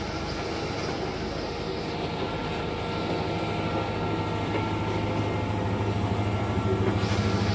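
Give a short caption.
JCB VMT860 tandem road roller's diesel engine running steadily with a constant low hum as the roller drives its steel drums over loose crushed-stone base.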